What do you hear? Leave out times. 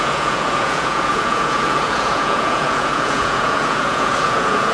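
HO scale model diesel locomotive running slowly with a train of freight cars: a steady drone with an even, unbroken tone.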